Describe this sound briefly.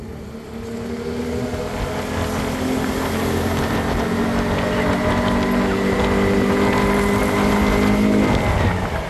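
Riding through street traffic in an open-sided vehicle.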